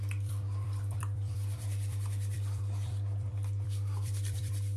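A steady low hum, the loudest thing throughout, under faint scattered crunching and rustling of crisp corn puff snacks being chewed and handled.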